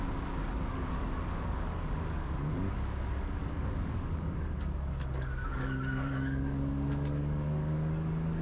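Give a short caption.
BMW E36 328is engine heard from inside the cabin, pulling through the gears.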